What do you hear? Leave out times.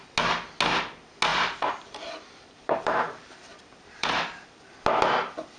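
Claw hammer tapping the small nails of a brass sawtooth picture hanger into the wooden back of a frame.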